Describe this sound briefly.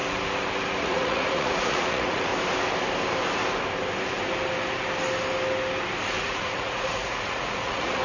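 Steady mechanical running noise with a low hum from a motorised aircraft simulator ride as it turns and tilts.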